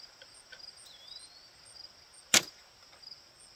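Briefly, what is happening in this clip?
Light clicks and clacks of a compact folding camp table's shock-corded aluminium poles being snapped into the frame hub and legs, one sharp click at a time at irregular intervals.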